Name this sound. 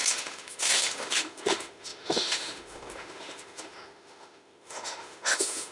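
plastic wrap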